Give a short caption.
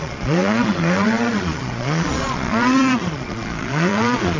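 Snowmobile engine revving up and down over and over while riding in deep snow.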